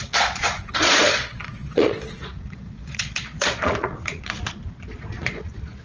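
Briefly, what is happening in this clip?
Empty plastic water bottles crinkling and clicking as they are handled and pressed into place on a skateboard deck, an irregular string of sharp crackles and taps.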